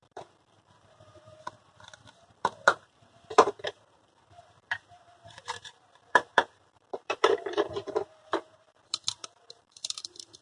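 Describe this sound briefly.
Hard plastic toy fruit pieces being handled and knocked together: scattered sharp clicks and clacks.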